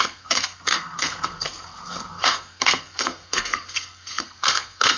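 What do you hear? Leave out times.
A deck of tarot cards being shuffled by hand.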